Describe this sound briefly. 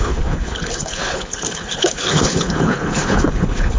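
Water lapping and splashing against a kayak hull, with wind on the microphone and a few small knocks of tackle being handled.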